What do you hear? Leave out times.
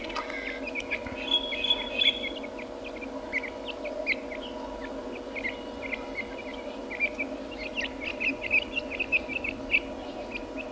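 Partridge chicks peeping: many faint, short, high chirps in quick succession, over a steady low hum.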